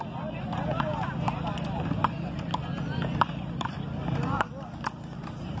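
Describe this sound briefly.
Voices of people talking nearby over steady open-air background noise, with frequent irregular sharp clicks and knocks.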